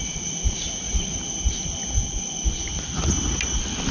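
Steady high-pitched insect chorus, with soft low thumps about twice a second from footsteps on a path and one sharp click about three and a half seconds in.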